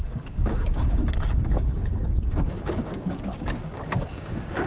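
Wind buffeting the microphone over water lapping against a small boat, with scattered light knocks.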